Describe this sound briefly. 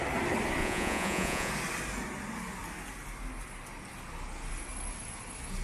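Street traffic: a vehicle passes close.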